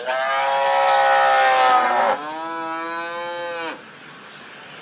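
Cow mooing twice: a long, loud moo, then a second, shorter and quieter moo that rises in pitch as it begins.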